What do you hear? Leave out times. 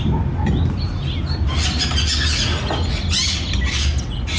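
Birds chirping, many short high calls throughout.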